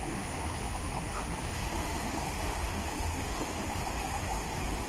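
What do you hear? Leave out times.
River water flowing steadily: a faint, even rush.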